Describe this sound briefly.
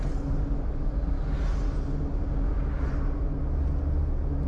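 Traffic noise from driving along a city avenue: a steady, loud low rumble of road and engine, with several vehicles briefly whooshing past.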